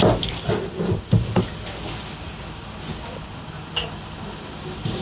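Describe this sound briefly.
Kitchen knife cutting through a raw yam and knocking on a plastic chopping board: irregular sharp chops.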